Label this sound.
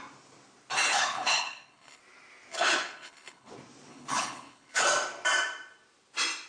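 dishes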